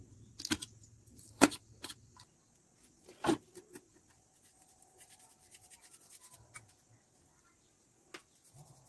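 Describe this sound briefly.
Cast cement flower pot being worked free of its rigid plastic mould: knocks, crackles and scrapes.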